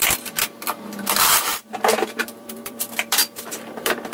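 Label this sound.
cordless drill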